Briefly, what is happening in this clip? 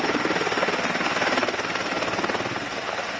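Sikorsky S-64 Skycrane heavy-lift helicopter hovering with a slung load, its twin turboshaft engines and rotor making a loud steady noise.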